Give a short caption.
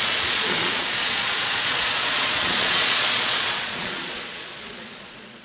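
Steam locomotive letting off steam.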